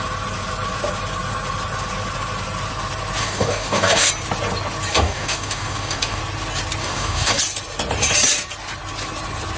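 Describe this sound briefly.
Stainless steel pieces being handled and moved about on a metal work surface.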